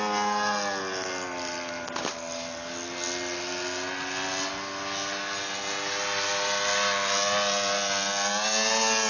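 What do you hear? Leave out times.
Saito 82 four-stroke glow engine on a radio-controlled model Super Decathlon, turning a 13x6 propeller in flight.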